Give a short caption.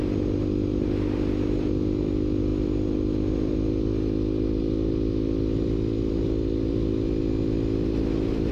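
Motorcycle engine running at a steady speed under way, heard close up from the rider's position, its pitch holding nearly level throughout.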